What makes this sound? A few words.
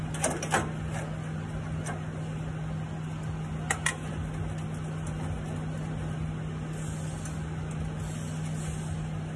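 machine hum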